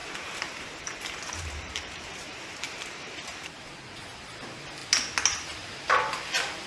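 An engine wiring harness being handled: its plastic connectors and loom click, tap and rustle. There are a few louder knocks about four and a half to six and a half seconds in.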